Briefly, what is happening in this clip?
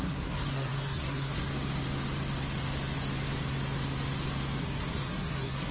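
Robinson R44 Clipper helicopter in flight: its piston engine and rotors make a steady drone with a strong, constant low hum.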